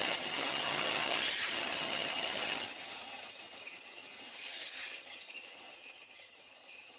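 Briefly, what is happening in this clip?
Wheel squeal from a slow-moving train rolling past: the tender of steam locomotive 60163 Tornado and the coach behind it, towed rather than working under steam.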